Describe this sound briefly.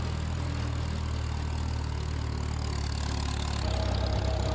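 Tractor engine running steadily while driving.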